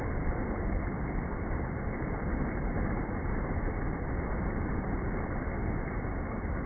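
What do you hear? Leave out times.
Steady rushing noise of a waterfall, with wind buffeting the microphone.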